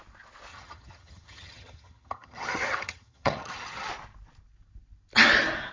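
A cat scrabbling and shifting inside a cardboard box, claws and body scraping against the cardboard in irregular scratchy bursts. The loudest, a short scrape, comes near the end.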